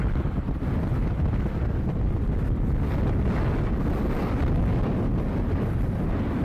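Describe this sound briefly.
Strong fell-top wind buffeting the microphone: a dense, steady low rumble of wind noise.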